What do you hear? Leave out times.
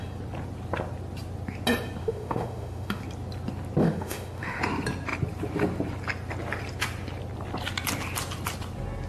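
A man drinking from a plastic water bottle.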